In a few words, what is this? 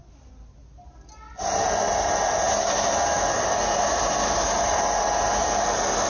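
hair dryer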